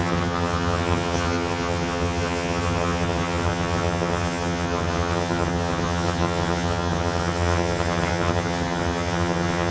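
Dam outflow water rushing and churning in the spillway below, a loud steady rush of whitewater.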